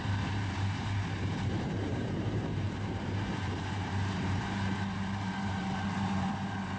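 Farm tractor engine running steadily while it pulls front- and side-mounted disc mowers through grass: a steady low hum over an even mechanical whirr.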